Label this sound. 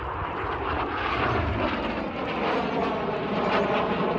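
jet aircraft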